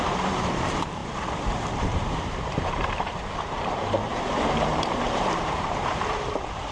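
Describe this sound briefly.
Jeep Wrangler JK driving slowly along a dirt trail, heard from a camera on its front fender: a steady rushing noise of wind over the microphone and tyres on the dirt, with the engine underneath.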